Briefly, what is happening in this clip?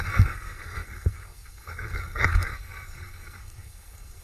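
Snowboard sliding and turning through powder snow.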